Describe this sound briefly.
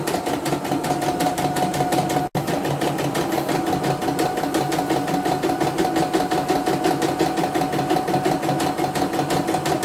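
CNY E960 computerized embroidery machine stitching a design: a fast, steady run of needle strokes over the hum of its motor.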